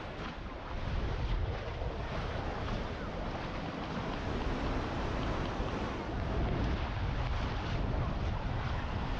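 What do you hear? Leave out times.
Baltic Sea surf washing onto a sandy beach in a steady rush, with wind buffeting the microphone.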